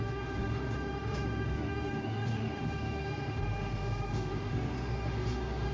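A steady mechanical hum with a constant high whine, with faint short scrapes of a knife cutting into a fried whole chicken on a wooden cutting board every second or so.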